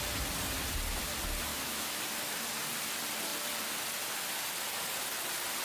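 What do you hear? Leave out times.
Steady hiss like rain.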